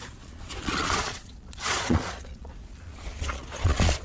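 Rustling in dry leaves, weeds and dirt, with dull bumps of the phone against the ground, the loudest a close pair of thumps near the end.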